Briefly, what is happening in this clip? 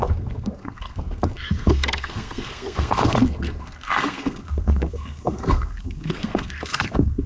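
Wind buffeting the camera microphone in uneven low gusts, with waves lapping and slapping against the hull of a drifting jetski.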